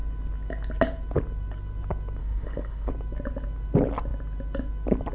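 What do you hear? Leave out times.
Close-miked swallowing as a drink of cola is gulped down from a glass: a series of soft, irregularly spaced gulps and small mouth and glass clicks over a low steady hum.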